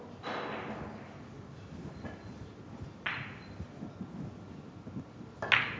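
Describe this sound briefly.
Sharp clicks of cue and billiard balls during a heyball shot.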